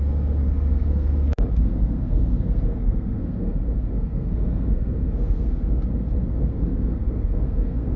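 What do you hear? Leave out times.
Steady low rumble of a car driving at speed.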